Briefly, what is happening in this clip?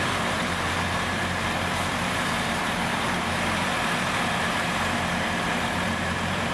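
Diesel multiple-unit train engines running steadily, a deep even hum with no break.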